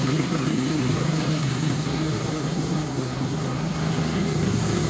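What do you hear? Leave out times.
Gasoline walk-behind lawn mower running steadily while mowing.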